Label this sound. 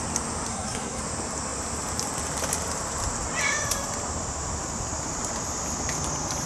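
cat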